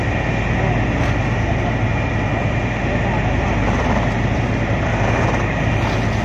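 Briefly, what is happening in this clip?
A crew boat's engines running steadily as it holds alongside a boat landing, a constant low hum with a thin higher whine over it.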